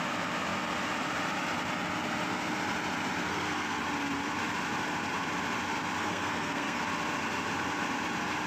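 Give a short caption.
Heavy diesel engines of a long-reach excavator and a mobile crane running steadily while lifting a steel plant frame; the engine note swells and falls a couple of times as the machines take load.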